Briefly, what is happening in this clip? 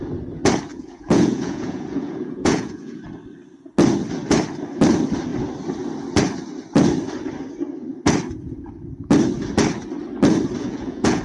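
A 25-shot, 38 mm firework cake (Funke Colosso Triple-Gold) firing.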